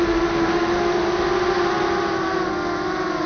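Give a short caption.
Electric motors and propellers of a model Millennium Falcon FPV drone, heard up close from its onboard camera: a steady whine whose pitch wavers with the throttle.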